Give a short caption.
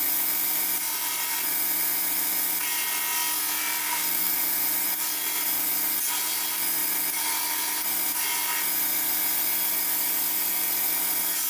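Belt grinder running while a forged steel san mai knife blank is ground against the abrasive belt.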